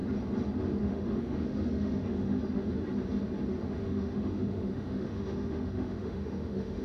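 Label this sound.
diesel locomotive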